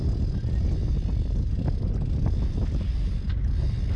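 Wind buffeting the camera microphone: a loud, steady low rumble, with a few faint ticks from the boat.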